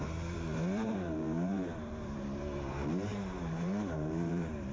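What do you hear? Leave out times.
Motocross bike engine heard from on board, revving hard and dropping back over and over as the rider accelerates, shifts and slows around a dirt track; the pitch climbs and falls in repeated sweeps.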